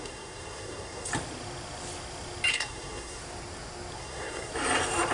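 A few small sharp clicks and taps of pliers and a soldering iron against a power-supply circuit board while a capacitor leg is desoldered. A short cluster of clicking and clatter comes near the end.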